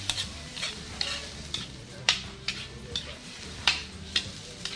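Carrots and cabbage being stir-fried for pancit: a cooking utensil scrapes and knocks against the pan in sharp clicks, roughly two a second, over the sizzle of the frying.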